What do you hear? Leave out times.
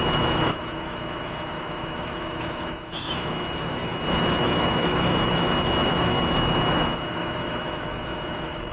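F.P.T. Ronin boring mill's multi-axis head drilling dowel holes with a through-coolant drill, run at half speed and feed for the hard material.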